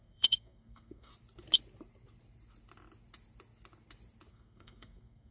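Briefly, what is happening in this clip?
Keypad buttons of a New Generation Star handheld diagnostic tester being pressed.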